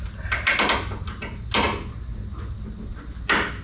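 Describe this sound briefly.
Hand tools clinking and knocking on the steel of a Wood-Mizer LT35 sawmill head as it is adjusted: scattered sharp metal clicks.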